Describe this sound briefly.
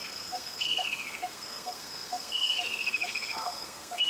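Insects calling.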